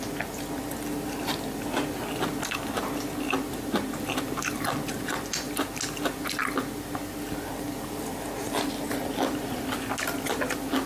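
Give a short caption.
A person chewing and biting raw beef liver and fresh herbs close to the microphone: many small wet crunches and mouth clicks, coming in clusters. A steady low hum runs underneath.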